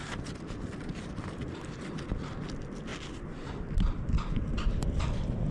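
Stones and rock fragments clicking, knocking and scraping against each other as a crystal pocket is dug out, with one louder knock about three and a half seconds in.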